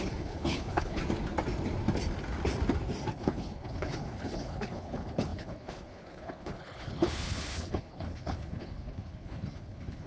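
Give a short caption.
NCRR #17, a 4-4-0 steam locomotive, rolling with its train: a steady rumble with many sharp clicks and clanks from the wheels and running gear on the rails.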